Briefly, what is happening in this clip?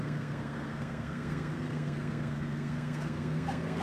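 An old 4x4 jeep's engine running steadily as it drives across loose sand.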